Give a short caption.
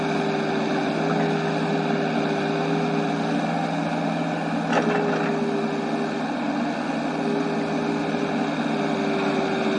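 Komatsu mini excavator's diesel engine running steadily while it digs and clears brush, its hum wavering with the hydraulic load.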